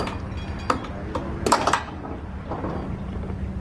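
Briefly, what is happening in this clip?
Steady low engine hum, with a few short knocks and clicks scattered through it.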